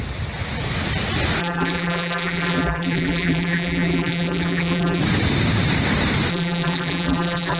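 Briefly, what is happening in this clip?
Small waves breaking and washing up a sandy beach.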